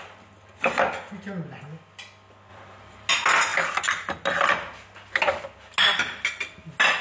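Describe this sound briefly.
Kitchen utensils and cookware clattering on a countertop: a few separate metal knocks and clinks.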